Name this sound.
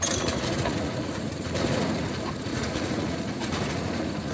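boat engine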